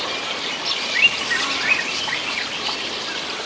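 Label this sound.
birds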